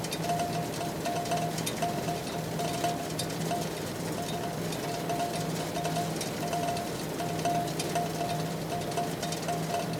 Pennygillam Industrial Estate, Launceston, Cornwall, UK - Wool being rubbed between boards at the end of the carding process, to prepare a top, ready to spin
This is the sound of wool being prepared for wool-spinning at the Natural Fibre Company. Unlike the worsted-spun yarns, wool-spun yarns are prepared by being carded before being spun. At the end of the massive carding machine, the wool is divided into small sections and then rubbed between boards to produce fine tops. These tops will then be spun and plied to create lovely, bouncy, woollen-spun yarns.